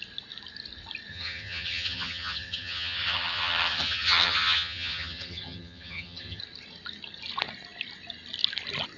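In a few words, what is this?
water lapping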